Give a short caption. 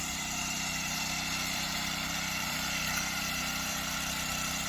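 Small engine of a power weeder (rotary tiller) running steadily under load as its tines churn soil.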